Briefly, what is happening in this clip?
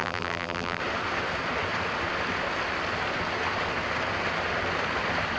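Small waterfall in a rocky stream pouring steadily into a pool, a continuous rushing and splashing.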